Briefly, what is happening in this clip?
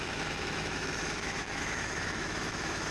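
A boat's engine running steadily.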